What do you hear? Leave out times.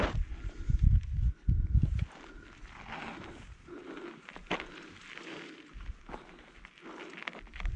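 Mountain bike descending a rough dirt trail: irregular clattering and knocking from the bike going over bumps and loose ground, with low buffeting thumps of wind on the camera microphone.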